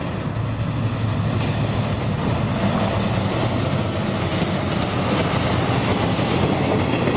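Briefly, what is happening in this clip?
DE15 diesel-hydraulic locomotive and its 12-series passenger coaches passing.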